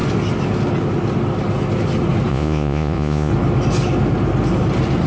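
Inside a Solaris Urbino 8,9LE city bus on the move: its engine running at a steady pace over continuous road and tyre noise, heard from the front of the cabin.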